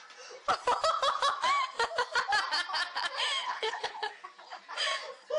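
Hearty human laughter in rapid rhythmic bursts, starting about a second in, breaking off briefly, then starting again near the end.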